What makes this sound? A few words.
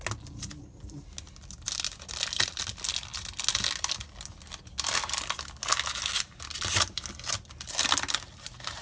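foil wrapper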